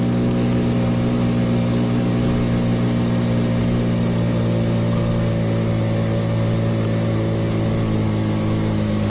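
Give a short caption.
Vespa scooter engine held at steady, high revs while the bike struggles for traction in loose sand.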